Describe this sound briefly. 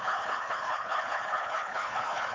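Model train running on its track: a model A4 Mallard locomotive and its coaches rolling past, a steady whirring rattle of motor and wheels with fast small clicks from the wheels on the rail.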